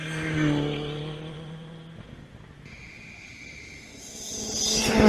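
Rally cars at full throttle on a tarmac stage. One engine passes at its loudest about half a second in; then a second car approaches and passes louder still, about five seconds in, its engine note dropping as it goes by.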